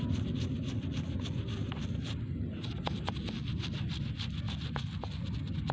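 A toothbrush scrubbing the bark of a bonsai stock in quick back-and-forth strokes, with a short pause about two seconds in, over a low steady rumble.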